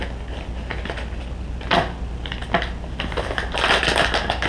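Plastic bait packets rustling and crinkling as they are handled and opened, with a sharp click about two seconds in and a louder run of crinkling near the end.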